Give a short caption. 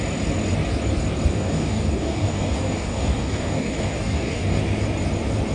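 Insects chirping in a fast, even, high-pitched pulsing trill over a steady low background rumble.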